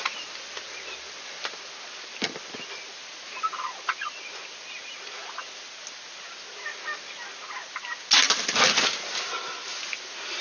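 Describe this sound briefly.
Wild turkeys gobbling.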